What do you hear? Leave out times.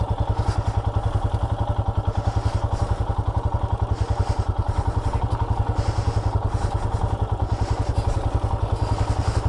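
Royal Enfield Himalayan's single-cylinder engine running steadily at low revs with an even, rapid beat as the motorcycle crawls along a rough dirt trail, heard from the rider's seat.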